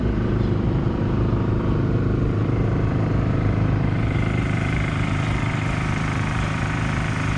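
An engine idling steadily, without revving. The sound cuts out completely for a moment near the end.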